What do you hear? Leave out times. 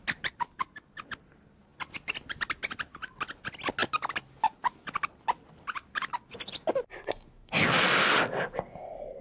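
Ring-tailed lemur foraging in ground cover: quick, irregular clicks and crackles.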